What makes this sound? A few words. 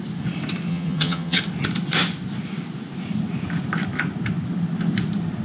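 roof rack parts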